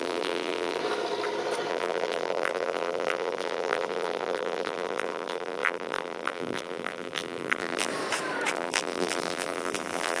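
A vehicle engine running steadily, with sharp ticks scattered through, coming more often from about seven and a half seconds in.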